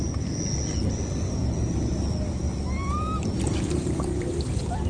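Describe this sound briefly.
Outdoor ambience: a steady low rumble under a thin, continuous high-pitched insect drone.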